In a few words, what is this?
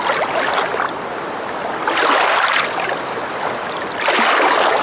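water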